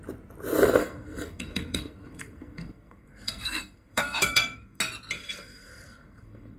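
Instant ramen noodles slurped about half a second in, then a metal spoon scraping and clinking against a glass bowl several times, with short ringing tones, as it scoops noodles and broth.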